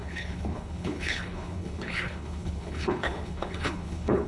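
A metal fork stirring thick brownie batter in a clear glass bowl: irregular clinks and scrapes of the fork against the glass, with two louder knocks near the end.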